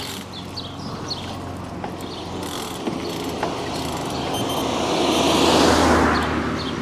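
A motor vehicle passing by: its tyre and engine noise swells about four and a half seconds in, peaks and fades again within a couple of seconds, over the steady rush of the bike ride.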